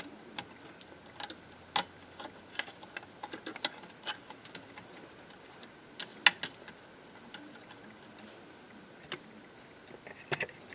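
Irregular small clicks and taps of hand tools and loose screws on the metal chassis of an old tube-type reel-to-reel tape recorder being unscrewed and taken apart. The sharpest click comes about halfway through, with a quick cluster of taps later.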